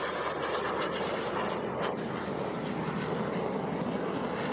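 Saab 35 Draken jet fighter flying past, its afterburning Volvo RM6 turbojet making a loud, steady roar.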